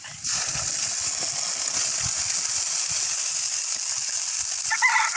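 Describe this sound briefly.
Onions frying in hot oil in a metal kadai.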